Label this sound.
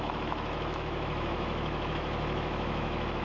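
tractor engine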